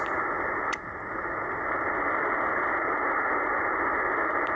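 Shortwave hiss and static from a Tecsun PL-990x's speaker in upper sideband mode as it is tuned through about 13.5 MHz, where a CODAR coastal ocean radar signal sits under the noise. There is a sharp click about a second in, and short regular ticks start near the end.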